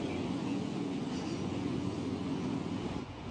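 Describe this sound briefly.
Steady street traffic noise.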